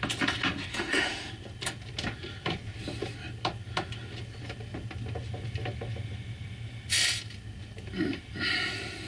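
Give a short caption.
Small handling sounds of soldering dropper wires onto copper tape on a model railway baseboard.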